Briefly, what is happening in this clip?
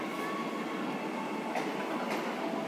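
Soekarno–Hatta airport rail link electric train passing through a station without stopping: steady running noise of wheels on the rails.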